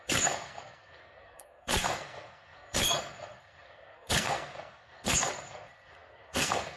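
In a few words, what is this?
pistol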